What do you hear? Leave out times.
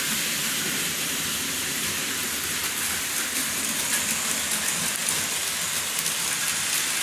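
Plarail Advance toy trains and KATO N-gauge model trains running: a steady whirring hiss of small electric motors and wheels rolling on the track, with a couple of light clicks.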